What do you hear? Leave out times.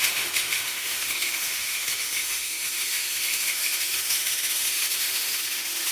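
Plarail toy Shinkansen train (400 series coupled with E4 series) running on plastic track: a whirring geared motor and fast clicking of the wheels over the track joints.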